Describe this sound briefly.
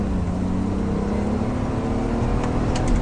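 2003 BMW E39 530i's 3.0-litre straight-six through a muffler-deleted exhaust, heard from inside the cabin while driving, over a steady low road rumble. The engine note climbs and drops back a few times as the car accelerates and eases off.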